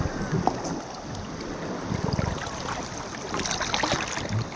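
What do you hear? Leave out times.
Shallow river water rushing and rippling over rocks right at the microphone.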